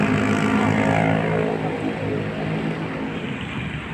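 Busy highway traffic below: many motorcycle and car engines running together in a steady, loud drone, with a passing engine tone falling slightly about a second in.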